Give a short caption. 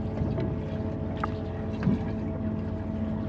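A 150-horsepower outboard motor idling with a steady hum, with wind noise and a few light knocks on the boat.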